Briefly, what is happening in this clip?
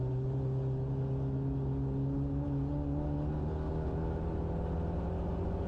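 Race buggy's Suzuki GSX-R 600 motorcycle engine running hard at high revs, its pitch slowly climbing.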